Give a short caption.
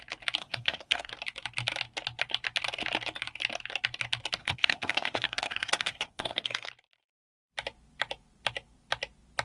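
Mechanical keyboard with Cherry MX Black Clear-Top (Nixie) linear switches, SA-profile ABS keycaps, an FR4 plate and an aluminium case.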